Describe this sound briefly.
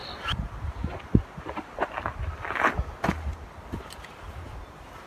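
Scattered faint clicks and knocks as a wrench and rag are handled at a tractor loader's hydraulic couplers.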